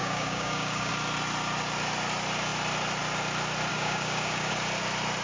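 Firman H07552 generator's 439cc OHV single-cylinder engine, freshly started and running steadily on natural gas through a conversion kit.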